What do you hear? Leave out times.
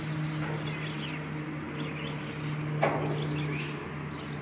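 Hens clucking and calling in a backyard flock, short calls scattered through, over a steady low hum.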